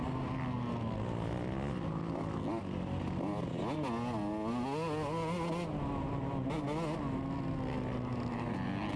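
Yamaha motocross bike's engine under way on a dirt track, revving up and down with the throttle. Its pitch climbs sharply about four seconds in and again near the end, and runs steadier in between.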